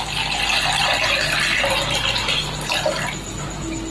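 Water poured from a glass into an aluminium karahi of raw chicken pieces, splashing as it fills the pan; the pouring stops about three seconds in.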